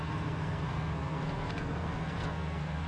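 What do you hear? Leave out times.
Bobcat T590 compact track loader's 66 hp diesel engine running steadily under load while the machine raises and lowers its bucket and moves on its rubber tracks, with a hydraulic whine that comes and goes and a few clanks.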